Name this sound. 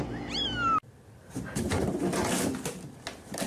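cat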